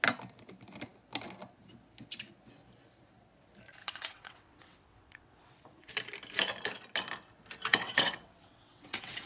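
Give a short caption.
Ice cubes clinking and clattering into a stainless-steel tumbler and a glass mason-jar mug, in several bursts of sharp clicks.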